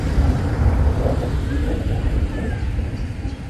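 Outdoor ambience: a low, uneven rumble with a faint murmur of distant voices.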